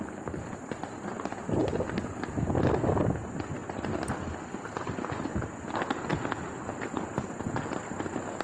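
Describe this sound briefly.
Firecrackers crackling and popping over the din of a festival crowd.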